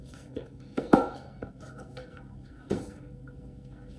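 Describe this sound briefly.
A few dull knocks and small handling noises from someone handling a tablet and stylus at a desk, over a low steady room hum.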